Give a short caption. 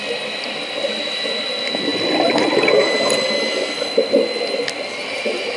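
Scuba diver breathing through a regulator underwater.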